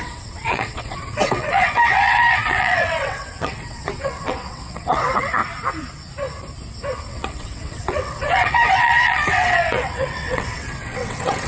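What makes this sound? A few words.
rooster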